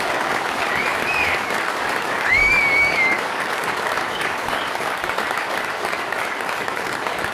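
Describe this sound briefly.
A large audience applauding.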